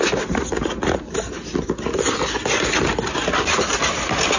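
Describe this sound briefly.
Cardboard packaging and paper booklets being handled.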